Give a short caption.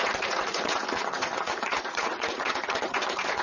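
A crowd clapping.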